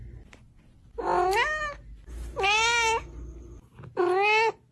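Domestic cat meowing three times, each a short call a little over half a second long, the first rising in pitch.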